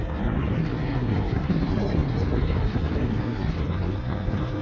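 Steady low rumble of a car driving along, road and wind noise.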